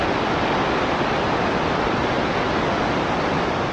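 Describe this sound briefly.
Rushing water of a mountain stream's cascades, running high after heavy rain.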